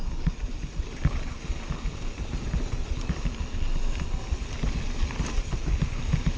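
Mountain bike rolling fast over a rough dirt track: a steady rumble of tyres and wind on the camera's microphone, with frequent small knocks and rattles as the bike goes over bumps.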